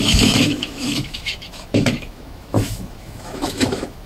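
Plastic Transformers toy figures being handled: a soft rustle of handling, then three light clicks or knocks about a second apart as a figure is set down on a tiled tabletop.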